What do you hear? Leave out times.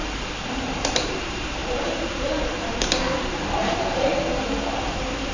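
Computer mouse clicking.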